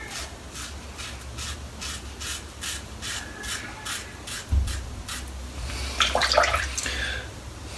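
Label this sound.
safety razor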